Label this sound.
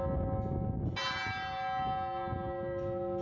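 church bell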